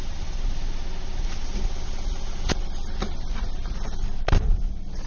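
A Maruti Suzuki car's engine idling steadily, now warmed up after a cold start, heard from inside the cabin. Two short clicks come around the middle, and a loud thump comes about four and a half seconds in.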